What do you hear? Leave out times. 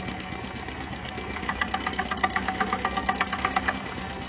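1943 Witte Dieselectric plant's 4 hp single-cylinder diesel engine running with a fast, even diesel knock. The knock comes sharper and louder for stretches and eases off in between.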